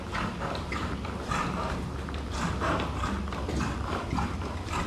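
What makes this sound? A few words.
horse hooves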